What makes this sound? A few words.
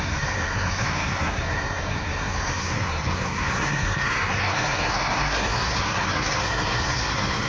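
engine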